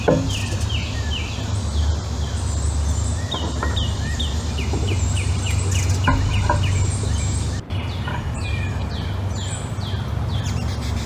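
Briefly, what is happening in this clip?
Songbirds chirping in repeated quick series of short high notes over a steady low hum.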